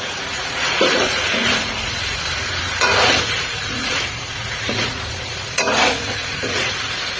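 Pork, potato and pea curry sizzling in a black wok while a metal ladle stirs and scrapes through it, with two sharp clinks of the ladle against the pan a few seconds apart.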